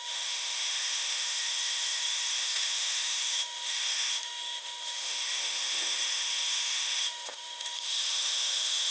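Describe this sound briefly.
Benchtop drill press boring a hole into a small steel block.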